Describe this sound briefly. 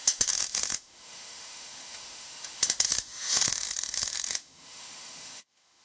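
Wire-feed welder tack-welding sheet steel.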